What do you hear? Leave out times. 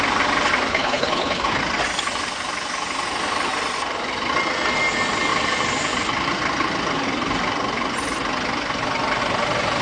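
3-ton diesel forklift engine idling steadily, with a faint steady whine above it.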